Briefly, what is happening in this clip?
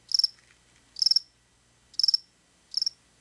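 Black field cricket chirping.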